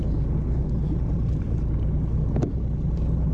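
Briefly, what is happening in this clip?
Evinrude E-TEC 90 hp two-stroke outboard idling steadily, with a few faint knocks as a crab trap line is hauled aboard by hand.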